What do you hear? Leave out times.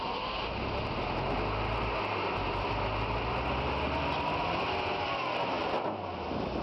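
Pickup truck engine revving hard under load as the truck climbs a steep rock ledge.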